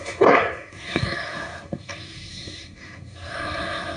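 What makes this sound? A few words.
metal lid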